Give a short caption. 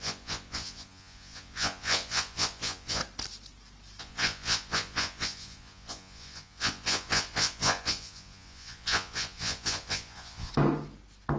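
Tarot deck being shuffled by hand: the card edges flick past each other in short runs of rapid clicks, with brief pauses between runs.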